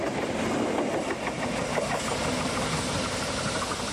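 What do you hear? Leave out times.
A diesel-electric locomotive-hauled passenger train passing close by, its wheels rumbling and clattering over the rails.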